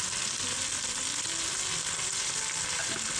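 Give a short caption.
Taro root pieces frying in hot oil in a saucepan: a steady sizzle with scattered crackles.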